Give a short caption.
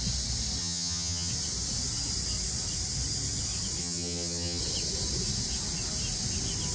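Rural outdoor ambience: a steady high hiss and a low rumble, with a few short bird chirps.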